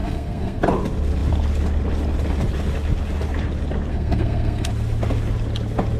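Bicycle riding along a narrow dirt track: tyres rolling over the ground, with wind on the microphone and a steady low hum that steps up in pitch near the middle. A sharp knock about half a second in, then a few faint ticks.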